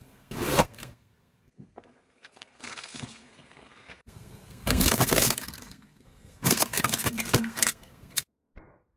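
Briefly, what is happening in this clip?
A car tyre rolling slowly over objects and crushing them, with four loud cracking, crunching bursts, the first as plastic sunglasses snap.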